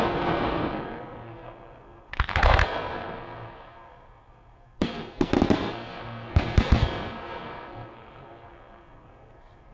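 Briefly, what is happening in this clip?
Fireworks display.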